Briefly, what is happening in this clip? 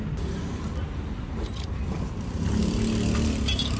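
Steady rumble of road traffic.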